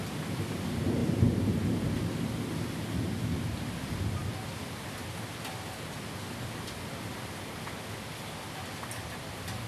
Rende 2nd Rd., Bade Dist. - Afternoon thunderstorms
Afternoon thunderstorms
Zoom H2n MS+XY+ Spatial audio